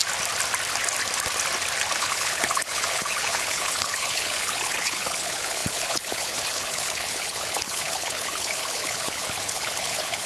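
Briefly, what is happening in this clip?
Steady rain with drops pattering close by, and rainwater trickling and gurgling over stones where it runs down the trail.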